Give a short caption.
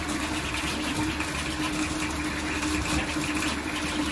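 Large toolchanger 3D printer running a high-speed print: its motors hum with a steady tone as the print head darts back and forth, over an even rush of cooling-fan noise.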